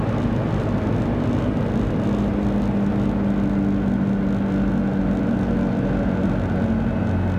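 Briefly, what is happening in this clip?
In-cabin engine drone and road noise from a big-turbo Mitsubishi Lancer Evolution X's turbocharged 2.0-litre four-cylinder, cruising steadily on the highway.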